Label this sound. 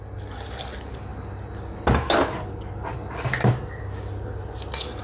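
pouring water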